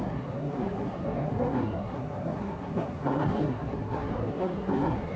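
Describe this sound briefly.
Meitetsu 3500 series electric train running at speed, heard from inside the car.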